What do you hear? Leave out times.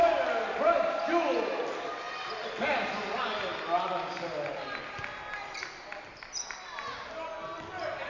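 Basketball game sounds in an echoing gym: the ball bouncing on the hardwood court amid players' and spectators' shouting voices throughout.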